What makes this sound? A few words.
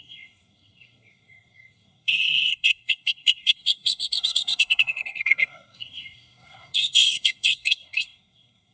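thrush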